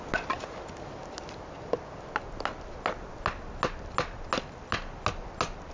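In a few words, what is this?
wood chopping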